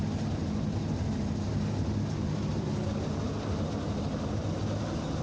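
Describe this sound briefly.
Rice combine harvester running steadily while cutting paddy.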